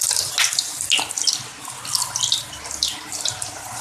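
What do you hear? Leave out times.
Keema-filled kachori deep-frying in hot oil in a karahi: the oil sizzles and crackles.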